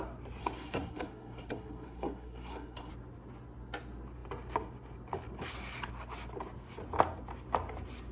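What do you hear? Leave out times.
Handling noise: irregular knocks, clicks and rubbing as the phone is moved about in the hand, over a faint steady low hum.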